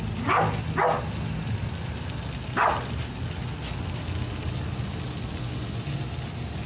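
A dog barking three times: two quick barks about half a second apart, then one more bark about two seconds later.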